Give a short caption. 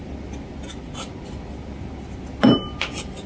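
Wooden craft stick scraping and breaking pressed eyeshadow out of a palette pan: scattered small clicks and scratches.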